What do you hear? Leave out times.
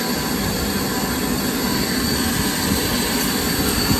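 Wind buffeting the microphone: a steady, gusting low rumble, with a faint steady hum underneath.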